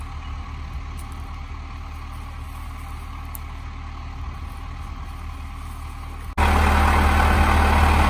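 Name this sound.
back-up alarm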